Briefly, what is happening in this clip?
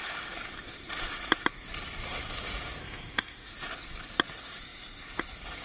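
Skis sliding and scraping over packed snow on a downhill run, a hiss that swells and fades with each turn, with wind buffeting the microphone and scattered sharp clicks.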